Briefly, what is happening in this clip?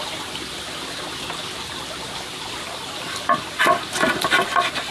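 Hammer driving nails into wooden boards: scattered blows and short groups of strikes.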